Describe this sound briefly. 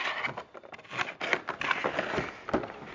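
A cardboard display box with a clear plastic window being torn open and handled: irregular crinkling, scraping and sharp clicks.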